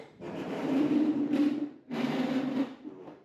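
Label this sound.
chair scraping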